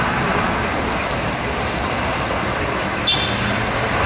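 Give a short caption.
Steady hum of town traffic noise.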